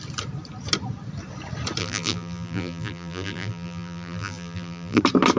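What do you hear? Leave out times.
Water splashing at the side of a floating bamboo fishing platform.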